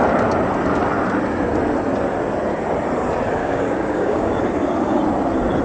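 Jet noise from an F-4EJ Kai Phantom II's twin J79 turbojet engines as the fighter flies away: a steady rumble that fades a little over the first second, then holds.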